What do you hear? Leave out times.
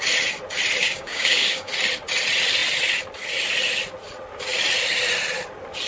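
Belt-driven wood lathe running with a steady motor hum while a hand-held turning tool cuts the spinning wooden blank with a harsh rasping scrape.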